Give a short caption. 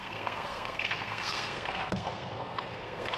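Hockey skates scraping and gliding on rink ice.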